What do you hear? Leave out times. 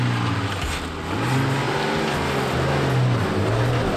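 Nissan GQ Patrol ute's engine working hard up a soft sand dune track, the revs rising and falling several times as the driver feeds the throttle.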